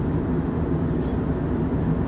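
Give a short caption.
Jet airliner cabin noise in cruise: a steady low roar of engines and rushing air, with a faint hum.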